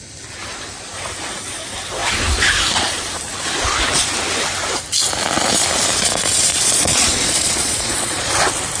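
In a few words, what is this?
chemical fire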